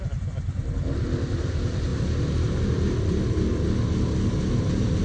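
ATV engines running: the steady low throb of a quad idling close by, with an engine revving up about half a second in and holding as a quad stuck in a mud hole spins its wheels in the water.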